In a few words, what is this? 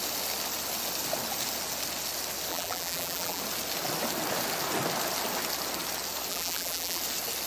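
frying and waves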